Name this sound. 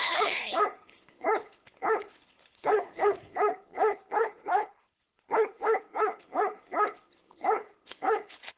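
dog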